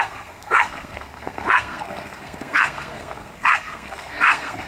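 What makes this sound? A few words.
dog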